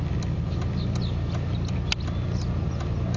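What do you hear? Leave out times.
A steady, loud low rumble.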